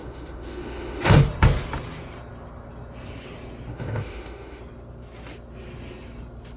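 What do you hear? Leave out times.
Sharp clicks and knocks of kitchen utensils being handled on a counter while a beef roast is tied with cotton string, coming singly and in pairs with quiet gaps between.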